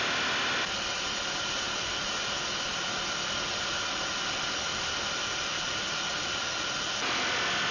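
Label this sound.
air hammer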